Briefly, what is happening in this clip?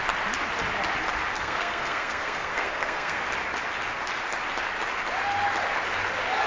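Concert-hall audience applauding steadily after a performance.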